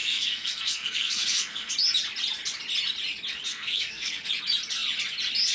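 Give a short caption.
A flock of caged budgerigars chirping and chattering continuously in a dense, high twitter.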